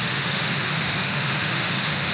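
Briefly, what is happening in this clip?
Steady rush of a river waterfall, an even hiss with a low rumble underneath.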